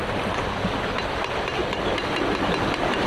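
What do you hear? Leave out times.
Canal lock paddle gear being wound.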